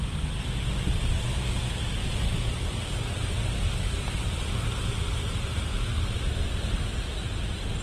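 Wind buffeting the microphone, a steady gusting rumble over a constant outdoor background hiss.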